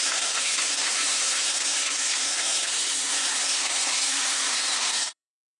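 Vacuum-driven Lego Technic piston engine running, a steady hissing rush of air with a steady low hum and faint clicks from the mechanism. It cuts off suddenly about five seconds in.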